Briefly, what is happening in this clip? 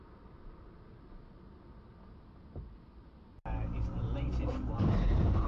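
Steady low traffic hum heard from a dashcam on a road.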